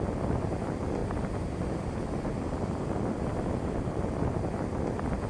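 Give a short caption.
Steady rush of breaking ocean waves mixed with wind buffeting the microphone, a constant low rumbling noise.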